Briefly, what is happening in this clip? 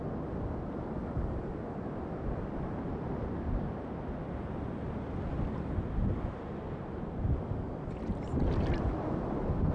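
Steady wind buffeting the microphone over the wash of ocean surf at a rock-pool shoreline.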